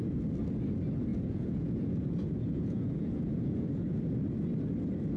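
Boeing 737-800 cabin during the takeoff roll: the CFM56-7B engines at takeoff thrust together with the rumble of the wheels on the runway, a loud steady noise, mostly low.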